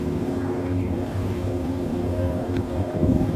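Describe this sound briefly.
Steady engine drone.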